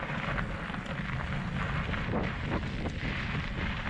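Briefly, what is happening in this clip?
Mountain bike riding along a dry, sandy dirt singletrack: tyres crunching over the grit and the bike rattling with small clicks over bumps, under heavy wind rumble on the microphone.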